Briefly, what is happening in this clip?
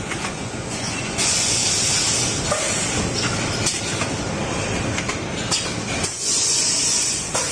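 Automatic laser welding machine for double-wall stainless steel thermos flask mouths running in production: steady mechanical clatter and clicking.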